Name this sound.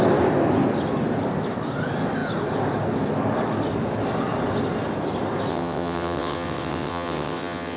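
jet airliner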